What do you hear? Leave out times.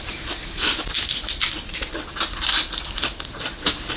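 Crunchy vegetables being bitten and chewed.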